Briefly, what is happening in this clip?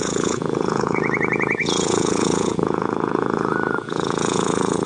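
Cat purring loudly and steadily in even pulses, with birds chirping and trilling now and then.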